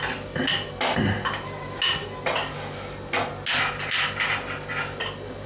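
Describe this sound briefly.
Scattered light metallic clinks and taps against a steel rolling board as thalipeeth dough is shaped and pressed flat by hand, with the wooden rolling pin and a metal bracelet knocking on the board.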